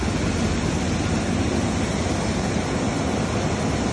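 Seed cleaning machine running steadily: a continuous rushing noise over a low hum, with sesame seed streaming through it.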